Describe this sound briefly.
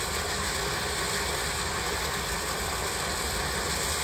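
Steam shovel working hard at its stack, throwing sparks.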